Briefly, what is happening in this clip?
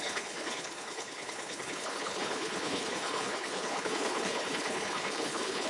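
Multi-needle commercial embroidery machine stitching at speed, a loud, fast, steady rattle of the needle bar. It is sewing the black outline detail, the last colour of the design.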